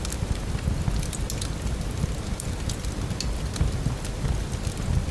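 Fire crackling: scattered sharp crackles at irregular moments over a steady low rumble.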